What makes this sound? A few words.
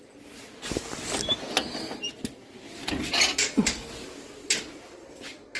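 handling noise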